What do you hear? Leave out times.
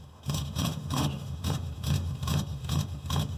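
1978 GMC Suburban's engine being cold-started without a choke in freezing cold.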